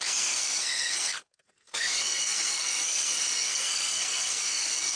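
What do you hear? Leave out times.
Handheld electric diamond core drill boring into a rock wall: a steady high-pitched whine of the motor and bit grinding stone. It is broken by several short, abrupt gaps of silence.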